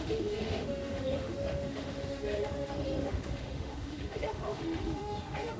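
Racing pigeons cooing at the loft, low wavering coos overlapping steadily, with the short high chirps of small birds above them.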